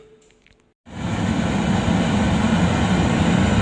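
Riello R40 G10 oil burner running after repair, firing an open flame into the air: a loud, steady noise of blower and flame that starts abruptly about a second in, after near silence.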